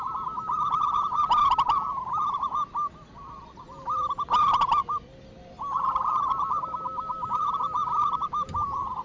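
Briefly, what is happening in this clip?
Zebra dove (perkutut) cooing.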